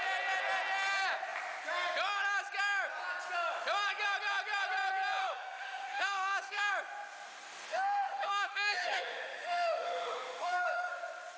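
Men yelling short, rapid shouts of encouragement in quick runs, after a long held yell at the start, over the whirring fan of a Schwinn AirDyne air bike pedalled flat out.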